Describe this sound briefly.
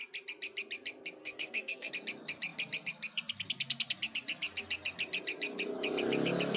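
Lovebird singing its long 'ngekek' chatter: a rapid run of high, sharp repeated notes.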